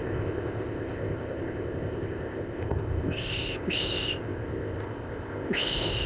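Three short, high animal calls, each about half a second long: two close together a little past three seconds in and one near the end. A sharp click comes just before them, and a steady outdoor hiss runs underneath.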